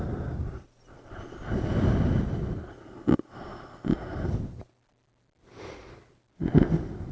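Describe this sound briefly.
A man's slow, deep breaths and sighs close to the microphone, about five of them with short pauses between, as he wakes drowsily.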